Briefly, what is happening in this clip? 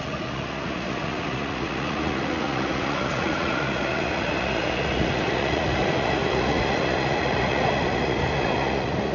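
Nishitetsu electric train running past.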